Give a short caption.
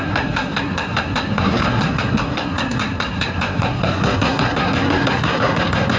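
Diesel engines of a Hyundai crawler excavator and a dump truck running steadily, with a rapid, even clatter throughout.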